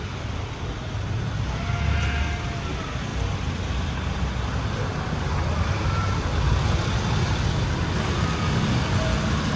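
Street traffic noise: a steady low rumble that grows louder near the end.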